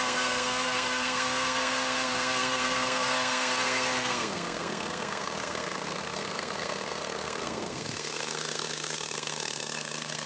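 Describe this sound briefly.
DLA 56 single-cylinder two-stroke gasoline model-aircraft engine running on a test stand.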